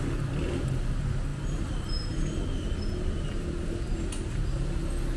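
City street traffic: cars driving past with a continuous low rumble of engines and tyres.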